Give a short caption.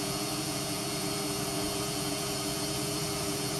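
AEG Lavamat 50435 washing machine on its final spin: motor and drum whine steadily at high speed.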